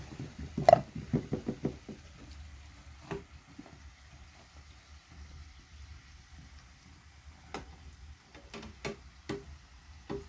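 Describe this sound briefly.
Dough pastries deep-frying in a pan of hot oil, sizzling with rapid crackling pops. There are a couple of sharp clinks of a metal skimmer against the pan.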